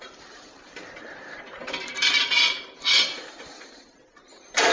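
Steel bandsaw blade scraping and clinking against the metal table, fence and wheels of a Delta 14-inch bandsaw as it is worked into place by hand, with a sharp metallic clack near the end.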